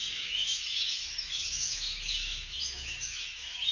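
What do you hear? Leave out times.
Many budgerigars in a colony chattering and squawking continuously, a dense mass of overlapping high chirps.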